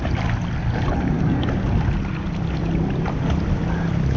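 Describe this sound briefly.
Pool water churning and splashing around a camera held at the surface while a swimmer swims breaststroke: a steady low rumble of water with small splashes through it.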